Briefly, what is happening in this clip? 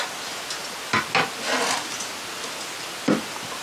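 Scattered clicks and knocks of a corded circular saw being handled and adjusted by hand: its plastic guard, lock levers and base plate clicking and tapping as it is set to full depth and its shoe checked for flatness, with one sharper knock late on. The saw is not running.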